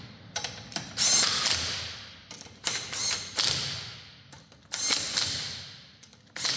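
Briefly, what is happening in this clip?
Cordless impact wrench running wheel bolts into a car's hub in a string of short bursts, one bolt after another. The bolts are only being snugged up while the wheel hangs in the air, to be torqued later on the ground.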